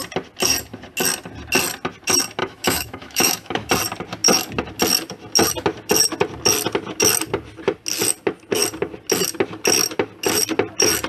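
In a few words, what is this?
ratchet wrench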